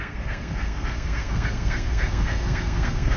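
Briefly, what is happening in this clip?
Wire-haired fox terrier panting hard and fast, picked up very close by an action camera strapped to its harness.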